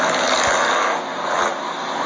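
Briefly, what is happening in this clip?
A field of purestock race cars running laps on an oval track, their engines making a steady, loud din.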